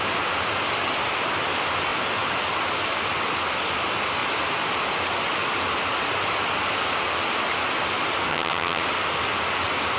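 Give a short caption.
Heavy rain pouring down steadily onto a flooded road, with runoff water rushing across it.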